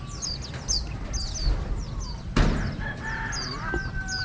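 A rooster crowing, one long call starting about three seconds in, over a steady run of short high chirps from small birds. A sharp knock comes just before the crow.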